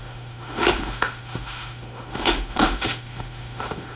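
Trading cards and packs being handled on a table: a handful of short taps and slaps, the loudest about two-thirds of the way through, over a low steady hum.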